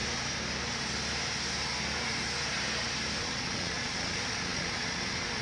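Pressure washer running steadily: an even engine hum under the hiss of the water jet spraying a concrete wall.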